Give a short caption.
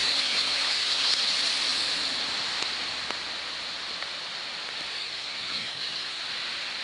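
The Bisenzio river in flood, its swollen water rushing in a steady, loud hiss.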